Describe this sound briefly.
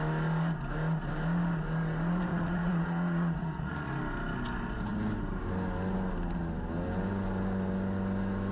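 Folkrace car's engine heard from inside the stripped cabin while racing, its pitch rising and falling over and over as the driver accelerates, lifts and changes gear.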